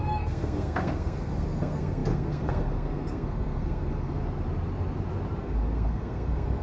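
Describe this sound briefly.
Inside the lower deck of an Alexander Dennis Enviro500 Euro 5 double-decker bus: the diesel engine idles with the bus standing.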